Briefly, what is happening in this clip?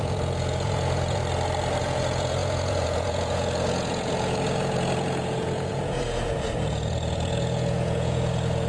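Farmall M tractor's four-cylinder gasoline engine running steadily as the tractor is driven, its note shifting a few times.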